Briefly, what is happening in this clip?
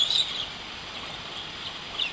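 Steady hiss of rain falling, with a few short bird chirps.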